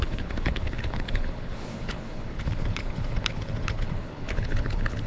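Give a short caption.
Steady fast typing on a Zoom75 gasket-mounted custom keyboard with a flex-cut polycarbonate plate and hand-lubed Gazzew U4 silent tactile switches: a continuous stream of soft, quiet keystrokes.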